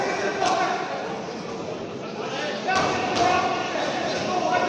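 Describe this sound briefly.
Boxing gloves landing punches: several sharp thuds scattered through, echoing in a large hall, over indistinct voices calling out.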